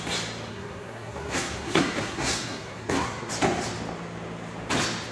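Boxing gloves smacking against gloves, arms and padded headgear during fast sparring: about ten sharp slaps at an uneven pace, some in quick pairs.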